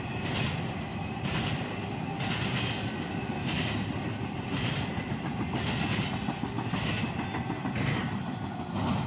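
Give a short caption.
Double-stack intermodal freight train passing at speed.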